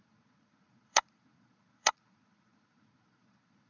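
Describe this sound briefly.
Computer mouse button clicking: a faint double tick.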